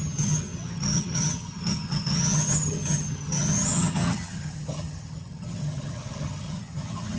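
Off-road 4x4 competition truck's engine revving up and down repeatedly under load, with a thin high whine that climbs in pitch and cuts off about four seconds in.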